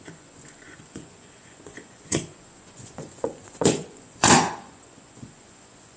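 Plastic screw cap of an Olpers milk carton being twisted open: small scattered clicks, a sharper click, then two short cracks a little over halfway through, the second the loudest, as the cap comes free.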